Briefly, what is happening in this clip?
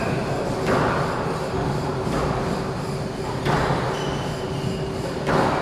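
Squash rally.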